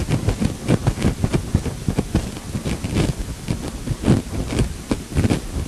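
Marker writing on a whiteboard: a quick, irregular run of short taps and scratchy strokes as figures are written out.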